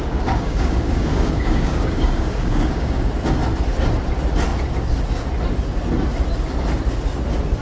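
Tatra T3A tram running along the track, heard from inside the passenger car. Its wheels and running gear make a steady low rumble, with a few sharp clicks along the way.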